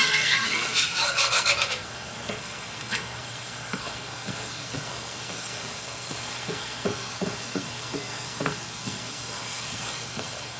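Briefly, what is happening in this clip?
Wire whisk scraping quickly and continuously around a cast iron skillet, stirring turkey gravy.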